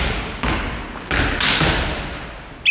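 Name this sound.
ball bounce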